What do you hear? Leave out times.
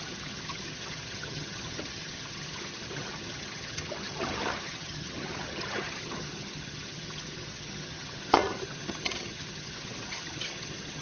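Whole fish frying in a pan of hot oil on a portable gas stove, a steady sizzle.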